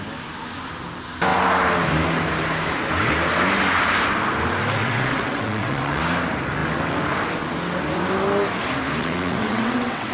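Drift cars on track: engines revving up and falling back again and again over a hiss of tyre noise. Louder and closer from about a second in.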